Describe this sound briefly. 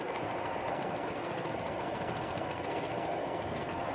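Rail trolley rattling along railway tracks: a loud, steady, rapid mechanical rattle that does not let up.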